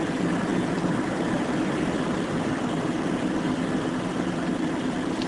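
Steady machine hum with a hiss over it, unchanging throughout.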